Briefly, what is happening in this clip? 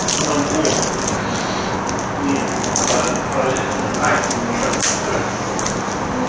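Soft crinkling and rustling of a trading-card structure deck's plastic shrink-wrap and cardboard box as it is opened, with scattered small clicks and a few sharper ticks.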